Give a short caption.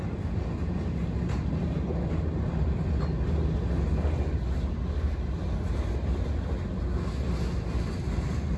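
Freight cars rolling past on the rails, a steady low rumble with wheel clatter, heard from inside a car.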